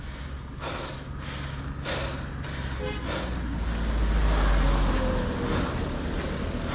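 A motor vehicle's engine passing on the road: a low, steady drone that grows louder to a peak about five seconds in, then eases off.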